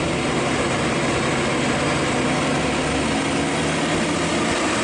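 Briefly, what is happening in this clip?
Diesel engine of an International tractor-trailer pulling up a steep grade: a steady, low drone that grows slightly louder as the truck approaches.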